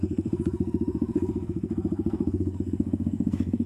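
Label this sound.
motorcycle engine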